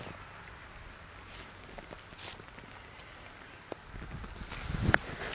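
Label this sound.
handling noise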